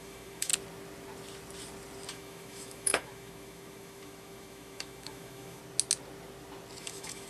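Small sharp plastic clicks and snaps as a precision screwdriver pries the plastic retainer clip off the back of a laptop keycap; scattered single and paired clicks, the loudest about two and a half seconds in.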